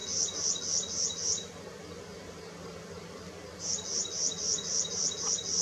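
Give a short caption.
An insect calling.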